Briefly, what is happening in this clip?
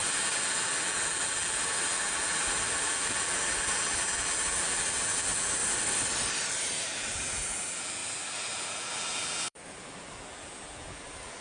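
Oxy-fuel cutting torch on a Mathey Dearman Mini Jolli pipe beveler hissing steadily as it cuts through a steel pipe.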